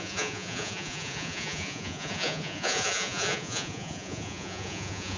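Metal clinks and rattling from the rear drum-brake rod and its adjuster nut on a Honda CD 70 as they are turned and handled: a few light clicks, then a louder cluster of clinks about three seconds in, over a steady low hum.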